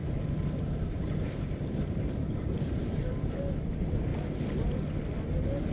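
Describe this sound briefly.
Wind buffeting the microphone over the rush of water along the hull of a Mumm 36 racing sailboat under way, with a steady low hum underneath.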